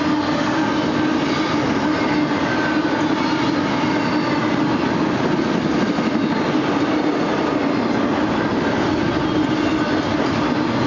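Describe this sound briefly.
Double-stack intermodal train's loaded well cars rolling past close by: a steady, unbroken noise of steel wheels on rail.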